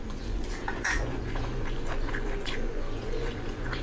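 Eating sounds: quiet chewing and faint handling of food on plates, with one sharp clink of a spoon on a plate about a second in.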